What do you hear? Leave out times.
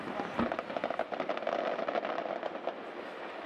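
Aerial fireworks shells bursting overhead.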